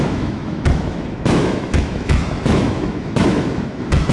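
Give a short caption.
Aerial firework shells bursting in a rapid, nearly continuous barrage: dozens of sharp bangs, many overlapping, each trailing off into a rolling echo.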